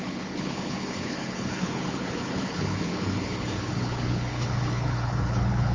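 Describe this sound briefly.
Fuel-injected gasoline engine of a Wood-Mizer LT40 portable sawmill running at idle.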